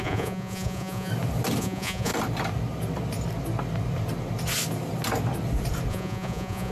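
Screwdrivers and other hand tools picked up and set down on a wooden workbench: several separate clicks and knocks, one a little longer about four and a half seconds in, over a steady low hum.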